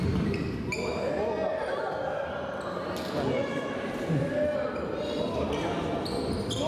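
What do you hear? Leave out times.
Children's voices shouting and calling, echoing around a large sports hall.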